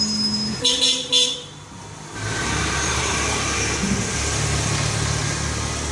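Street traffic: a vehicle horn sounds, a held note followed by two short toots in the first second and a half. Then a motor vehicle engine runs steadily.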